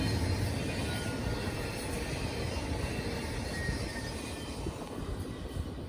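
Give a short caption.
Freight cars of a Union Pacific intermodal train, loaded with highway trailers and double-stacked containers, rolling past with a steady rumble and clatter of steel wheels on the rails.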